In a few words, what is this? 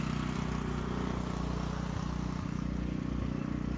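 engine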